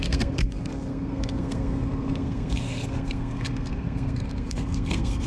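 Fillet knife slicing along a barracuda's scaly back, with scraping strokes at the start and again about two and a half seconds in, and one sharp click just under half a second in, over a steady low hum.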